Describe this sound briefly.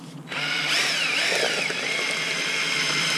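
Cordless drill turning a paddle mixer through a bucket of wet paper pulp and sawdust.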